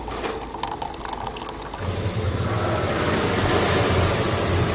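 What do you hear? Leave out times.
A knife sawing through the crisp crackling skin of a roast porchetta roll.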